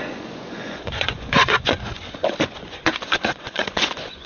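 Steel shovel digging into twiggy forest soil: a run of irregular short, sharp crunches as the blade is driven in and earth is turned, starting about a second in.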